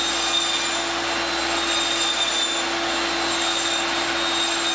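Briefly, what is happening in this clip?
An electric machine motor running steadily without a break: a constant hum over an even rushing noise.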